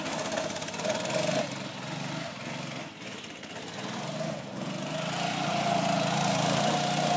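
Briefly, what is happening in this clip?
Small engine of a Gemini off-road buggy running as the buggy drives circles and slides in snow.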